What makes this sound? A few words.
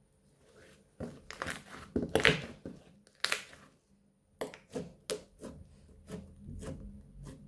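slime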